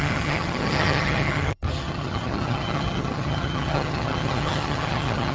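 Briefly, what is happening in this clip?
Fire engine sirens on an emergency run.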